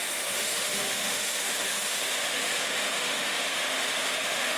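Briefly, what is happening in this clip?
John Deere 7780 self-propelled forage harvester running under load while chopping corn for silage, its engine and cutterhead making a loud, steady drone, together with a John Deere 8245R tractor pulling the silage wagon alongside. The level steps up and down slightly a few times.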